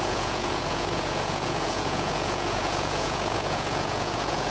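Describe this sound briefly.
Concrete block-making machinery running steadily: an electric motor's constant low hum under a dense, even mechanical din.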